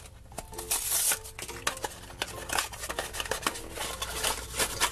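Small cardboard box being torn open by hand: crackling and rustling of cardboard, with a brief louder tearing hiss about a second in, and scattered clicks as the box is handled.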